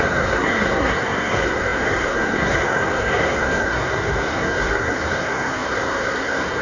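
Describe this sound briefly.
Handheld hair dryer blowing hair dry.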